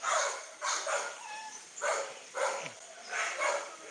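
Dogs barking over and over, about two barks a second.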